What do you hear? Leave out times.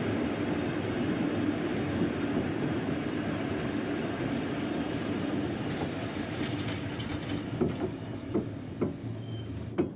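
Isle of Man Steam Railway narrow-gauge coach running along the track: a steady rumble of wheels on rail with some clickety-clack.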